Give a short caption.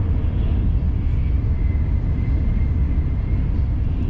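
Shinkansen bullet train running at speed: a steady, loud low rumble.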